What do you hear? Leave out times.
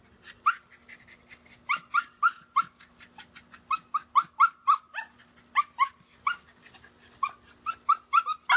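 Dachshund barking excitedly in quick runs of high, sharp yaps at a lizard hidden in a shrub.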